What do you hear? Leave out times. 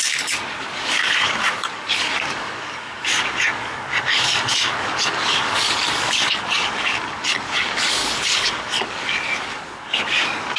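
Paper towel rustling and rubbing as it wipes the oil dipstick, in irregular bursts.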